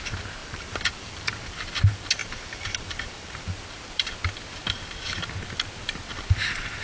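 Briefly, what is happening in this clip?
Skis and ski pole scraping and clicking on hard-packed snow in scattered strokes.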